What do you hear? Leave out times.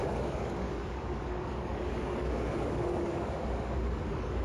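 Steady traffic noise of cars and lorries on a motorway.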